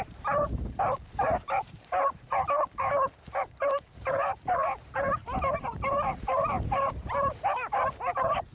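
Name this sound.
beagle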